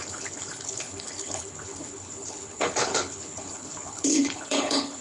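Water poured from a steel bowl into a pan of potato curry, a steady splashing pour, followed in the second half by a few sharp metal clinks against the pan.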